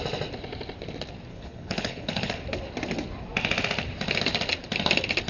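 Airsoft guns firing in several short full-auto bursts, each a rapid rattle of closely spaced shots, with brief gaps between bursts.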